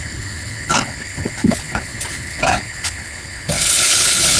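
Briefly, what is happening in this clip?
Food hitting hot oil.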